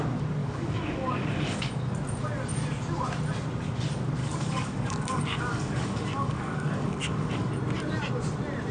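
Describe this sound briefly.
Two Yorkshire terriers play-fighting, giving small whines and yips among scattered short clicks, over a steady low hum.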